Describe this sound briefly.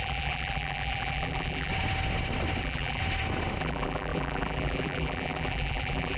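Boat engine running steadily, heard from on board: a low drone with a constant thin whine above it.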